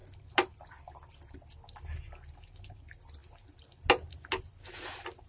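Chicken and yogurt masala simmering in a steel pot: scattered bubble pops and drip-like plops over a low hum, with a few sharper clicks, the loudest at the start and about three and a half seconds in.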